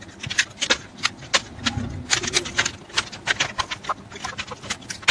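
Plastic display bezel of an HP laptop being prised loose by hand, giving faint, irregular clicks and small snaps as it comes away from the screen, with two louder snaps close together near the end.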